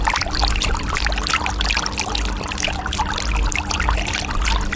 They tell : Armenia is the country of free water. In fact, there's fountains absolutely everywhere, and everybody go there. They drink a few water and continue walking. It was important to record at less one of these fountains.